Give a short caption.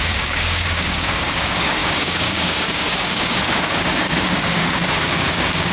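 Automatic rollover car wash running: water spray hissing onto a car and large rotating brushes sweeping it, with the gantry's motors humming underneath.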